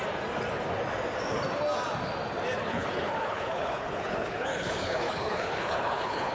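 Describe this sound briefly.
Basketball game in a large, echoing gym: the ball bouncing on the hardwood floor over players' shouts and calls. A few short shrill tones cut through now and then.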